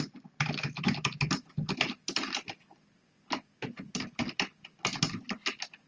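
Typing on a computer keyboard: quick runs of keystrokes with a short pause about halfway through.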